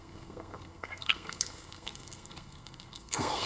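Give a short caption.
Close-miked chewing and biting into a barbacoa burrito, with irregular sharp mouth clicks and smacks throughout.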